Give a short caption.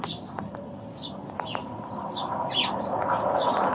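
Small birds chirping.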